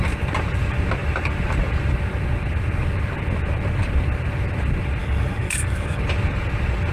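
Steady low background rumble with scattered light clicks and one sharp click about five and a half seconds in, from a screwdriver working on a CRT television's plastic back cover.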